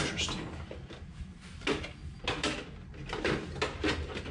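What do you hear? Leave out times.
Irregular clicks and knocks of hands handling the plastic cab and headache rack of an RC truck.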